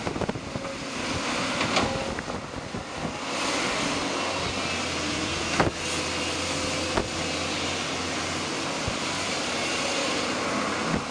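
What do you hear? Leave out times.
Tracked hydraulic excavator working: its diesel engine runs steadily with a held whine, under irregular clanks, scrapes and a few sharp knocks from the bucket and tracks.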